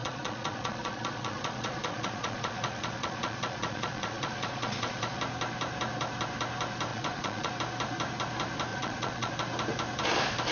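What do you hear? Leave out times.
Tyre-changer turntable motor running as the tyre is mounted onto the alloy rim, a steady hum with a fast regular ticking.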